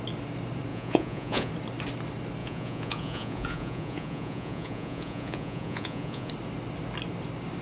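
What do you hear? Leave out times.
Eating thick bean and corn-grit porridge with a metal spoon: soft chewing and mouth sounds.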